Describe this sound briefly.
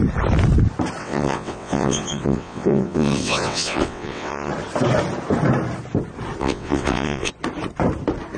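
Handling noise from a handheld camera pressed against clothing: jacket fabric rustling and brushing over the microphone.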